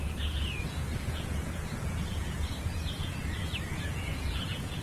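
Outdoor background: small birds chirping again and again over a steady low rumble.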